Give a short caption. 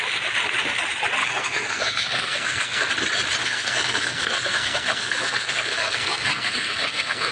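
Water gushing in a thick jet from an irrigation pump's outlet pipe and splashing onto the ground, a loud steady rush, with the pump's motor running underneath.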